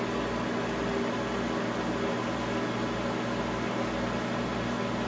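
Microwave oven running with a steady hum while heating a bar of soap.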